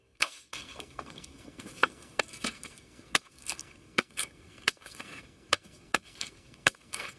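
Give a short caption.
Blade chopping at a wooden stake.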